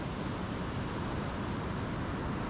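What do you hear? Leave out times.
Steady noise of ocean surf breaking on the beach, with wind rumbling on the microphone.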